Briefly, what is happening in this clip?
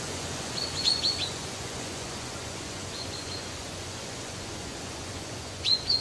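Steady wind in the trees, with small birds chirping over it: a quick series of short high chirps early on.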